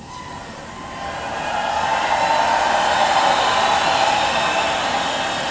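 Noise of a large arena crowd, swelling about half a second in and then holding, heard as a recording played over a church's loudspeakers.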